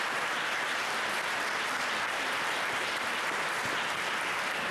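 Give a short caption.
Audience applauding.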